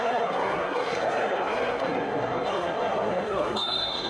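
Reverberant gym din during an indoor futsal game, with players' indistinct shouts and the ball being kicked and bouncing on a wooden floor. A few short high squeaks, likely of shoes on the floor, come through, more of them near the end.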